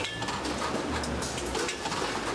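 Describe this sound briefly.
Limes tumbling and clattering continuously through a Newtec 3009XL fruit weigher, dropping from its weighing pans into stainless-steel hoppers, over the low hum of the running machine.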